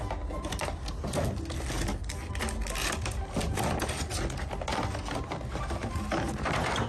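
Plastic packaging bag crinkling and rustling as it is handled, in irregular crackles with a louder crinkle about six and a half seconds in.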